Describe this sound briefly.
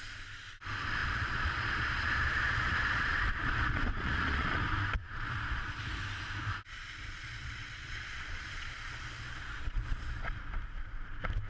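Wakeboard skimming across lake water behind a cable tow, a steady hiss of spray over heavy wind rumble on the action camera's microphone.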